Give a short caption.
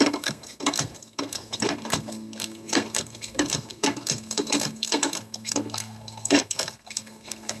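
Ratchet with a 32 mm socket clicking in runs of short strokes as it tightens the oil filter housing cap. A faint steady hum runs underneath.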